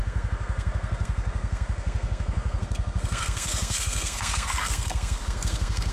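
Honda CT125's single-cylinder four-stroke engine idling with a steady, even pulse. From about three seconds in, footsteps crunch and rustle through dry leaf litter.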